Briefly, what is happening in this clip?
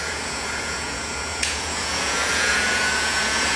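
Handheld heat gun running, its fan blowing a steady stream of hot air with a whine.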